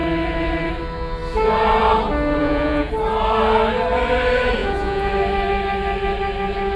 Huangxing Park, Shanghai - Practice singing
A group of elderly people are practicing singing chorus, Binaural recording, Zoom H6+ Soundman OKM II ( SoundMap20131122- 6 )